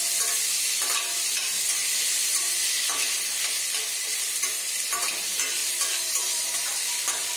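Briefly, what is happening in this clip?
Tomatoes, green chillies and onions sizzling in hot oil in a stainless-steel kadai while a metal ladle stirs them, scraping and clinking against the pan over and over.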